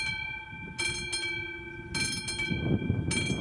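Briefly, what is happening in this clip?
Level-crossing warning bell (the classic bell of an AŽD 71 crossing signal) ringing steadily.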